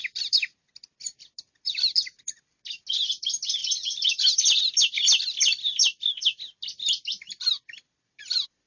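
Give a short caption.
Female bar-winged prinia (ciblek) calling.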